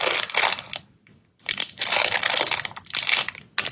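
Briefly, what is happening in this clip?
Small plastic bag of building-block pieces crinkling and rustling as it is handled, in three stretches.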